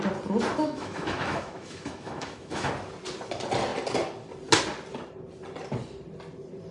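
Hands rummaging through items on a work desk while searching for scissors: rustling and handling noises with light knocks, and one sharp click a little past halfway.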